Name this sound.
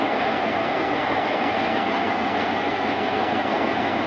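diesel locomotive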